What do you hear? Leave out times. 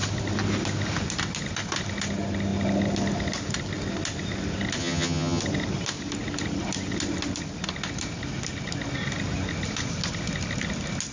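Burning wooden upright piano: the fire crackles with irregular sharp pops and snaps, over a faint low steady drone.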